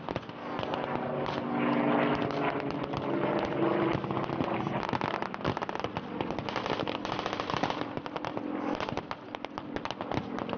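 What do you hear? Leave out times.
Rapid, overlapping blank gunfire from rifles and machine guns in a staged WWII battle.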